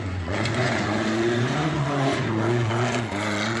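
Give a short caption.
Rally car engine revving hard.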